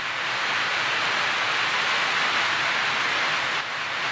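Steady rain falling on a car's roof and windscreen, heard from inside the cabin. It fades in over about the first second.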